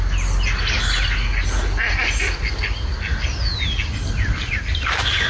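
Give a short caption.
Mallards calling in flight as they circle overhead.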